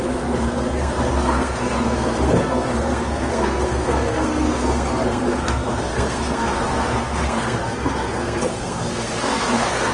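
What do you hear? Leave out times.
Tap water running steadily into a bucket, with splashing from clothes being washed in it.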